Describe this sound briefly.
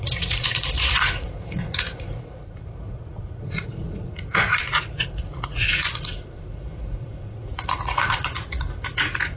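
Slime being mixed and squished by hand: scattered sticky crackles and pops, with sharp clicks and taps now and then.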